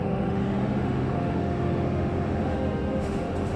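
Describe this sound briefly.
Mercedes-Benz O530 Citaro city bus heard from inside the passenger cabin: a steady engine and drivetrain drone with road noise.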